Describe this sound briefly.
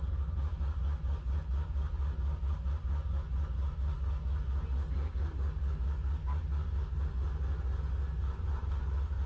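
2014 Chevrolet Camaro SS's 6.2-litre V8 idling steadily with a loud, low, even pulse.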